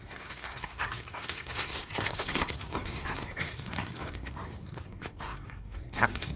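Footsteps crunching and scuffing on loose gravel: a dog in rubber-soled dog boots scrabbling and trotting on a leash, alongside a person's steps, in quick irregular strokes.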